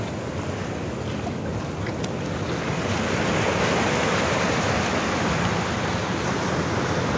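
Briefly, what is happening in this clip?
Small waves washing up on a sandy beach.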